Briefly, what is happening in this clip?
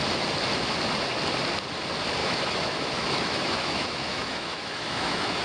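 River water rushing over boulders through shallow rapids, a loud steady rush with a few brief dips.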